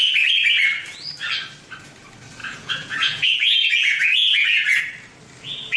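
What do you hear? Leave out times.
Red-whiskered bulbuls singing: a run of short, bright chirping phrases, one after another with brief pauses between them.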